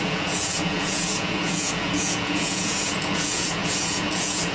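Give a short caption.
Aerosol spray-paint can hissing steadily as it sprays in continuous passes.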